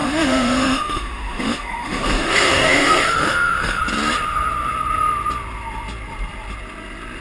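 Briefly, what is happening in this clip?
Dirt bike engine revving up and down again and again as the rider works the throttle and shifts along a rough trail, heard from the rider's helmet.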